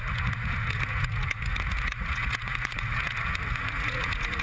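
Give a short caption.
Suzuki Swift rally car at speed on a wet stage: its engine runs under load, the note shifting up and down, under a loud, steady hiss of spray and road noise.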